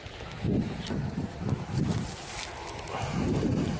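Gloved fingers rubbing dirt off a thin dug-up coin: faint, irregular soft scuffs and low muffled knocks close to the microphone.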